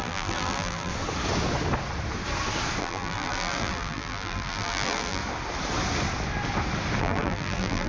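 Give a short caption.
Water rushing and a rider sliding fast down an enclosed Van Egdom Tube 1400 water slide, a steady hissing rumble inside the tube.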